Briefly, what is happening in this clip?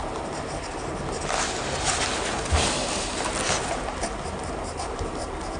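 Pen writing on paper in a notebook: light scratching strokes over steady room tone.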